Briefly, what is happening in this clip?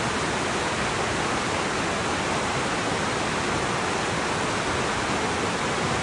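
Shallow mountain river rushing over rocks and boulders in rapids: a steady, unbroken noise of white water.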